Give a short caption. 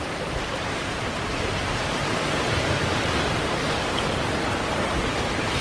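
Sea waves breaking and washing in among boulders on a rocky shore, a continuous rush of surf that swells and eases as each wave comes in.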